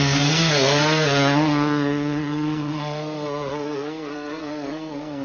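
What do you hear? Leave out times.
Dirt bike engine revving hard and held high as it climbs a steep rocky slope, its pitch wavering as the throttle works.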